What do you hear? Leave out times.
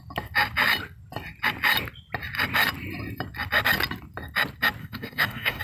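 Rubber-tapping knife shaving a cut into a rubber tree's bark.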